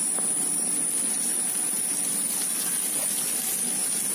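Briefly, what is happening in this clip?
Insects calling.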